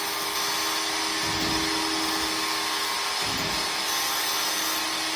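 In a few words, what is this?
surface grinder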